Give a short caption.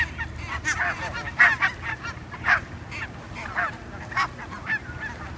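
A flock of barnacle geese calling: many short, sharp honks overlapping one another with hardly a break.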